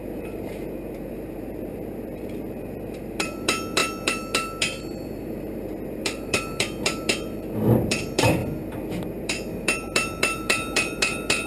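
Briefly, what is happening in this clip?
Blacksmith's hammer striking a bar held in tongs on an anvil, each blow ringing off the anvil. A few scattered strikes come first.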